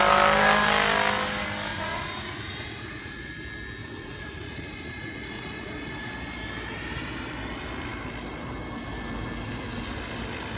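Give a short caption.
Vario scale model Schweizer 300C radio-controlled helicopter flying, its drive and rotors making a whine of several tones.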